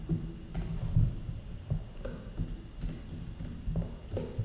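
Computer keyboard keys clicking faintly and irregularly.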